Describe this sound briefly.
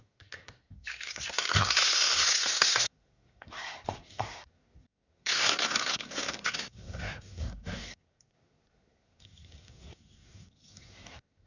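Close-up kitchen food-prep handling sounds in short separate takes: loud tearing and rustling stretches, sharp knocks and clicks of a wooden cutting board, knife and food on the countertop, and softer sounds of meat and bread slices being laid down.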